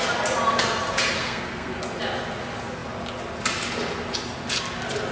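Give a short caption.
Indistinct voices of people talking.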